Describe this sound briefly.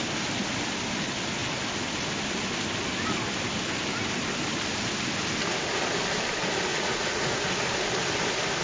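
Water from a small waterfall and stream, splashing and rushing steadily over rocks into a pool.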